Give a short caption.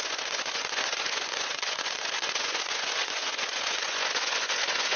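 Shogun SF895 Pop Corn Fountain, a ground fountain firework, burning with a dense, steady crackle of many small pops over the hiss of its spark spray.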